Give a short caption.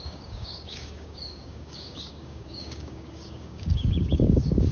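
Small birds chirping: many short, high calls, each sliding downward, repeated rapidly throughout.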